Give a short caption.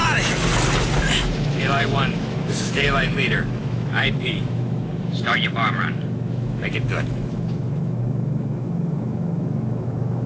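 Steady low engine drone.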